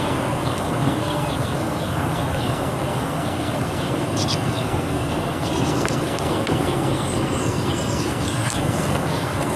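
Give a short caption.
Outdoor ambience.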